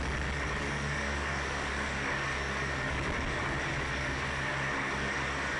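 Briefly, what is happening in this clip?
Syma X1 toy quadcopter's small electric motors and propellers whirring loud and steady, heard up close through its onboard camera's microphone, with wind rushing over the microphone.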